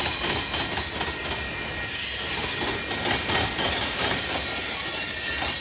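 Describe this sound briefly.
Freight train cars, covered hoppers and tank cars, rolling steadily past close by: a continuous rumble of steel wheels on the rails, with a thin, steady high-pitched squeal of wheel flanges against the rail running throughout.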